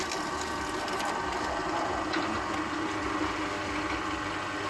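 Motor-driven sugarcane juicer running steadily while its rollers crush and squeeze a stalk of sugarcane, with a few sharp cracks from the pressed cane, the loudest about two and a half seconds in.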